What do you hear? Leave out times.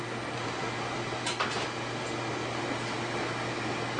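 A steady mechanical hum.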